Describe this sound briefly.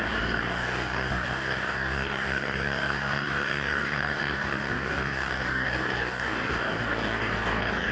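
Sky Hawk 66cc two-stroke motorized-bicycle engine running steadily under way, its pitch rising and falling several times as the speed changes.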